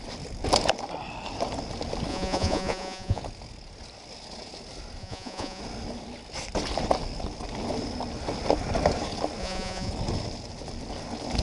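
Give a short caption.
Mountain bike ridden fast down a dirt forest singletrack: tyres rumbling over the dirt, with frequent sharp knocks and rattles from the bike over bumps.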